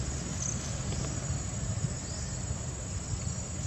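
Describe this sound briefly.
Steady high-pitched insect drone.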